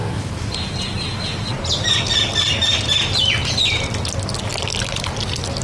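A bird sings a run of high chirps in the background during the first half. Near the end, liquid is poured from a jug into a steel wok of simmering chickpea curry, splashing into the sauce.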